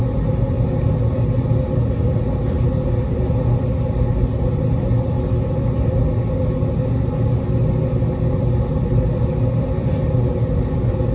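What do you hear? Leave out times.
Hunter baseball-themed ceiling fan running steadily: a low, even hum with the rush of air from its blades.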